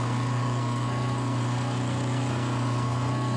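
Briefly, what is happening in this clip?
Old farm tractor engine picking up speed.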